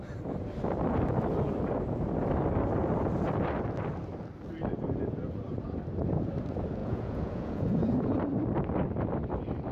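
Strong wind blowing across the microphone in gusts on an open ship's deck, with rough sea washing against the hulls.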